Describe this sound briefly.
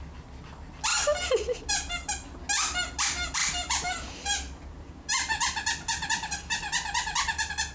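Squeaky toy squirrels squeaking in quick runs of many short squeaks, mixed with a few short yips from a Cavalier King Charles spaniel puppy.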